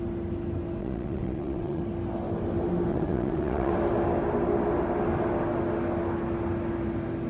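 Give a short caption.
DHC-6-400 Twin Otter's Pratt & Whitney PT6A turboprop engines and propellers heard from inside the cabin while taxiing: a steady drone with one strong note, swelling louder and easing off several times as power changes.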